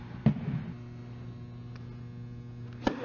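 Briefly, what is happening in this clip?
Tennis rally on an indoor hard court.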